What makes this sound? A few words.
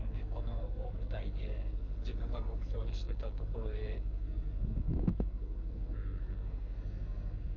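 engine drone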